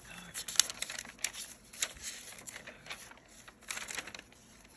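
Pages of a paper notebook being turned by hand: paper rustling with a run of sharp crackles and flaps, the loudest a little under a second in.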